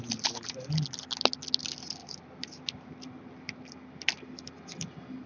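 Shiny foil trading-card pack wrapper crinkling and tearing as it is pulled open by hand: dense crackles for the first couple of seconds, then scattered crinkles.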